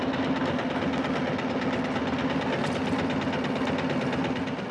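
Small fishing boat's engine running steadily with a constant hum, easing off slightly near the end.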